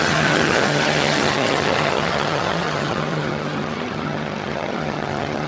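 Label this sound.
speedway motorcycle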